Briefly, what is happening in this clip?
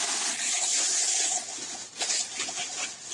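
White plastic bag rustling and crinkling in irregular bursts as hands rummage through it.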